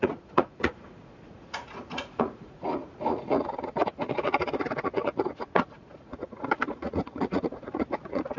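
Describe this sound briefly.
Softened rust being scraped off a wet antique iron padlock, with irregular scratching strokes and sharp clicks of tool on metal. The rust, loosened by a long electrolysis bath, comes off easily.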